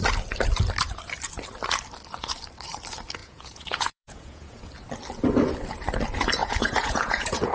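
Golden retriever chewing and smacking on soft red jelly held in gloved hands: quick, irregular wet mouth clicks. The sound cuts out briefly about three and a half seconds in, then more irregular clicks and smacks follow.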